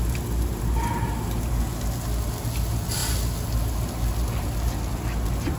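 Pork belly sizzling and crackling on a barbecue grill, with a steady low rumble underneath and a brief louder hiss about three seconds in.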